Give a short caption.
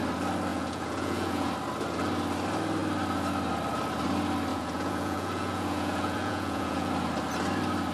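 Off-road vehicle engine idling loudly and steadily, its pitch rising and falling slightly with light revs several times.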